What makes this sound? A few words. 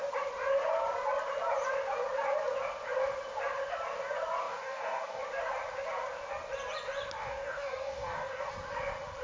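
beagles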